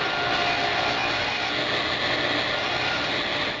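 Table saw running and cutting an angled slot into a small block of scrap wood, a steady even whine-and-rush that starts suddenly and cuts off just before the end.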